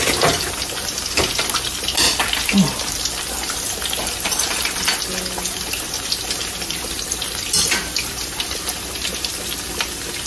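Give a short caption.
Fried apple hand pies deep-frying in hot oil in a black wok, a steady bubbling sizzle. Occasional sharp clicks, the first from metal tongs knocking the pan as the pies are turned.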